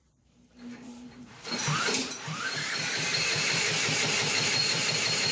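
Electric drill spinning over the Mitsubishi Silver Pigeon scooter's 125cc four-stroke engine through a socket on the crank nut, to try to make it fire. After a short blip about half a second in, the drill whines up and settles into a steady run, with an even pulsing of about eight beats a second as the engine turns over without starting.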